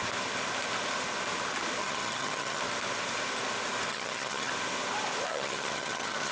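Steady rain, an even hiss with scattered drops ticking close by.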